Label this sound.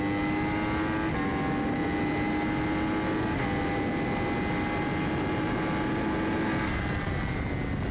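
motorcycle engine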